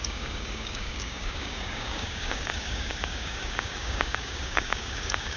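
Outdoor ambience: a steady low rumble and faint hiss, with a scatter of light clicks and crackles through the middle.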